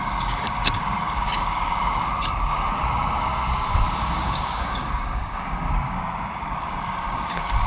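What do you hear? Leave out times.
Whine of the motors in a radio-controlled Caterpillar D5G bulldozer model, its pitch shifting slightly as it drives and pushes. Under it, dirt and stones crunch under the tracks and blade.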